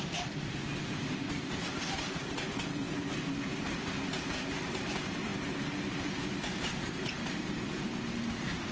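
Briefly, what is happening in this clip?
Freight train of an M62 diesel locomotive rolling past: a steady low rumble with the repeated clickety-clack of the wagons' wheels over rail joints.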